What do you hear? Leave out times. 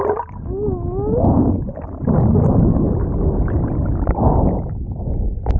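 Water gurgling and rushing over a submerged camera's microphone as a Hobie pedal kayak moves through the lake.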